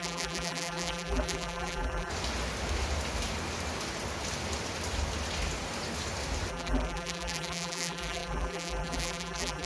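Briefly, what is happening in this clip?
Steady rain falling on a clay-tile roof and garden shrubs, a dense even hiss with many individual drops ticking through it, over a low rumble.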